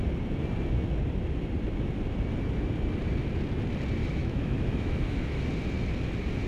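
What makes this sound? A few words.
wind noise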